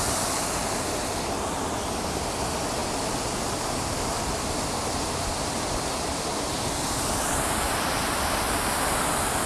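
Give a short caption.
Plaza fountain's row of water jets splashing down into its pool.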